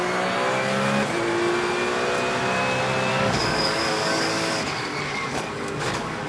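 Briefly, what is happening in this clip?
Porsche 911 GT3 Cup's flat-six engine heard from inside the cockpit, rising in pitch as the car accelerates hard.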